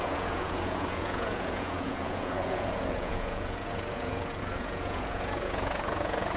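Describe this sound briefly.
Military rotorcraft flying by with a steady low drone of rotors and turbine engines.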